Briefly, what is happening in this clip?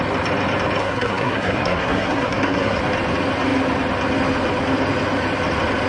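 Hafco AL-320G metal lathe switched on and running steadily, its chuck spinning at about 300 rpm with a constant motor-and-gearbox hum.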